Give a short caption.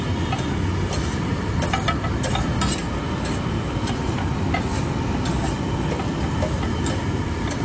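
Stuffed paratha frying in butter on a large flat griddle, sizzling, with a steel spatula scraping and tapping on the griddle now and then. A steady rumble of road traffic runs underneath.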